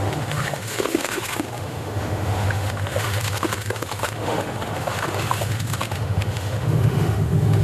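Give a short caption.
Hands crumbling and kneading a block of pressed sand in a basin of water: water sloshing and splashing continuously, with irregular small crackles as the wet sand breaks apart.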